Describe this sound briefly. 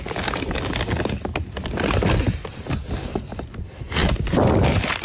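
Paper feed bag rustling and crinkling as a hand digs into it and scoops out chick feed.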